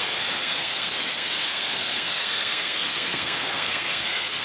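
Compressed air hissing steadily out of an isolating cock on a Vande Bharat trailer coach's auxiliary air compressor (baby compressor) panel, turned to its isolated position: in that position the cock vents the air tank's pressure to atmosphere.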